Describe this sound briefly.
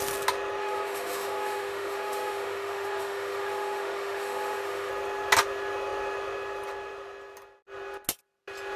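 A steady hum runs under scattered clinks and knocks of metal kitchenware, breaking off briefly a few times.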